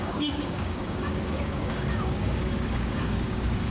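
Vehicles driving past at close range, a steady low engine and tyre rumble. A brief sharp sound cuts through about half a second in.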